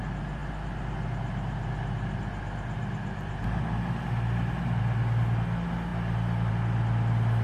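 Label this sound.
diesel train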